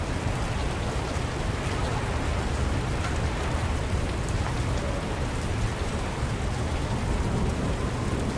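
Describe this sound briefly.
Steady city rain: an even, dense hiss of rainfall with scattered sharp drop ticks over a low, steady rumble.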